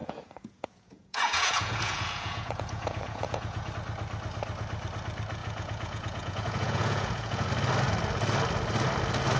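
A few clicks, then a small motorcycle engine with a Tokaido carburettor starts abruptly about a second in and idles, getting louder near the end as the carburettor's throttle lever is opened by hand. The pilot screw is set at two and a half turns out, and a slight hesitation on opening the throttle is still there.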